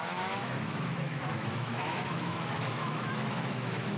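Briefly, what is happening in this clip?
Several banger racing cars' engines running hard as they race round the track.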